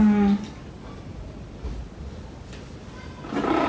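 A girl's voice trailing off on a drawn-out final syllable, then near silence in a small room, with talking starting again near the end.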